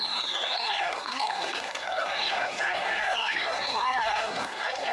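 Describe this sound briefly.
Many children's voices talking and shouting over one another, high-pitched and overlapping, with no single clear speaker.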